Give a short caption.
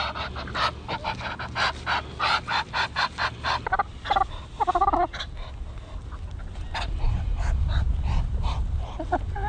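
Farmyard ducks and chickens calling.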